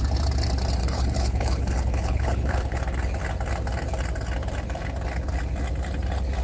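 Chevrolet C7 Corvette's V8 running at low revs as the car pulls away slowly, a steady deep engine note that grows slightly fainter.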